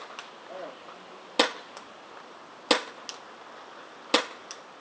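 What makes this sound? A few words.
paintball pistol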